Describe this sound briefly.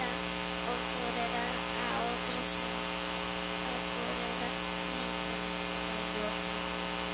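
Steady electrical hum and buzz from a sound system, with a rich row of overtones.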